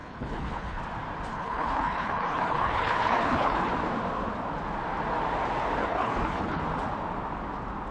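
Road noise from a bicycle ride along a street: a steady rushing of wind and traffic that builds over the first three seconds and then holds.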